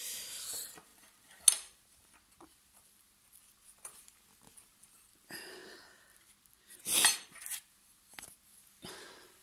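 Handling noise from a heavy treadmill motor being shifted on its mount: short scrapes and rubbing, a sharp metallic click about one and a half seconds in, and a louder clatter of knocks a little past the middle.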